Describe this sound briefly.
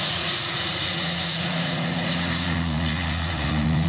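ATR twin-turboprop airliner rolling on the runway.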